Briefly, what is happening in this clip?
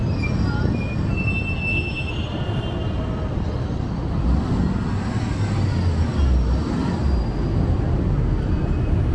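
Steady rumble of city street traffic, vehicle engines and tyres.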